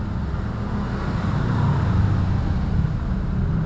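A steady low engine rumble, like a motor vehicle running, growing slightly louder.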